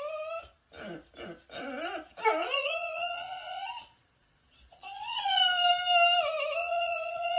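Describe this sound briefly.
Pit bull howling in a series of long, wavering calls that slide up and down in pitch, with short breaks between them.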